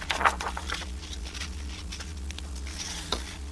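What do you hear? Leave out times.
Pages of a picture book being turned by hand.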